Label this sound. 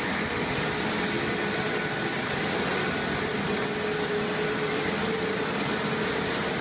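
car wash dryer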